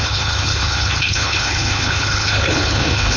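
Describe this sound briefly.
Battered onion slices frying in hot vegetable oil: a faint frying noise with a few sharp pops and crackles from the oil.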